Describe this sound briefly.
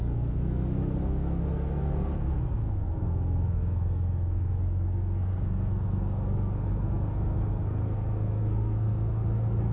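VW Vanagon's 2.2-litre flat-four engine pulling the van along, heard from inside the cab with road noise.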